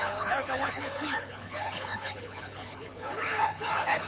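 Overlapping chatter of several voices, the press pack talking and calling out at once, with no single voice clear.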